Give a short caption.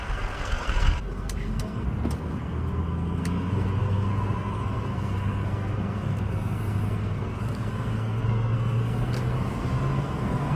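A truck engine running with a steady low drone.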